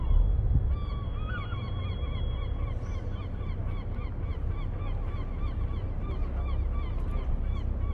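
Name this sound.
bird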